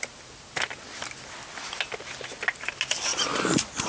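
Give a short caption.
Ballista Bat Reverse pistol crossbow being handled and readied: scattered light clicks, taps and rustling.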